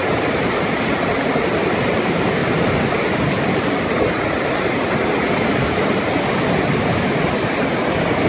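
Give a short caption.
Flash-flood waterfall pouring down a sandstone canyon wall into churning whitewater: a steady, unbroken rush of water.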